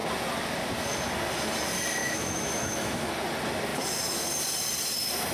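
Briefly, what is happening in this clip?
KiHa 48 diesel railcar pulling away and running along the line, heard through an open window: a continuous rumble of engine, wheels and rushing air.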